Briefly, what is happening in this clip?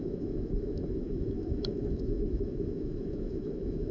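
Muffled, steady rumble of water heard with the camera submerged.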